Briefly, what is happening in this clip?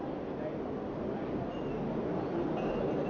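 Crowd noise in a hall: a steady, even murmur of many people, with no single voice standing out.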